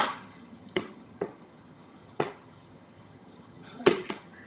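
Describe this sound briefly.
Rattan sword striking a padded practice pell: about seven sharp, separate hits at uneven spacing.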